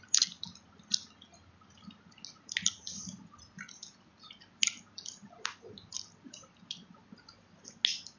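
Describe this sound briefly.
Close-miked chewing.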